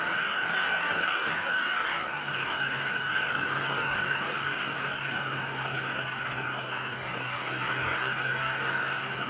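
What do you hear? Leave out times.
Yamaha RD350 YPVS two-stroke parallel-twin engine accelerating through the gears while riding.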